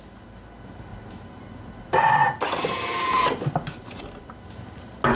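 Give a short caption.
Thermomix (Bimby) food processor kneading bread dough in its dough mode.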